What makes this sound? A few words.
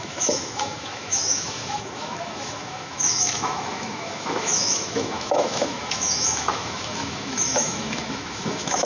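bird call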